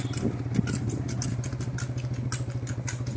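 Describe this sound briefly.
Motorcycle engine running at a steady speed while riding.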